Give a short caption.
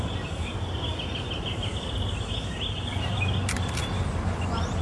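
Outdoor square ambience: a steady low rumble of distant traffic under many small bird chirps.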